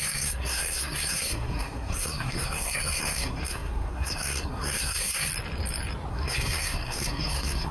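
Spinning fishing reel being cranked in short spurts while a hooked fish is played, its gears whirring in irregular bursts with brief pauses between turns.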